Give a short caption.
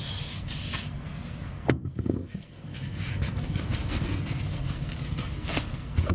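Rag rubbing and hands knocking on a marine gearbox and its drive coupling as spilled oil is wiped off, with a couple of sharp knocks early on, over a steady low rumble.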